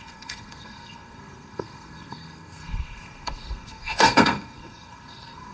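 Plastic retaining clips of a 2021 Hyundai Sonata N Line's front bumper cover popping loose as it is pulled away by hand: one sharp snap about four seconds in, with two or three smaller snaps right after it and a few faint clicks before.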